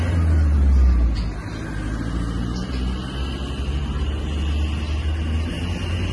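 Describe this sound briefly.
Road traffic driving through an intersection.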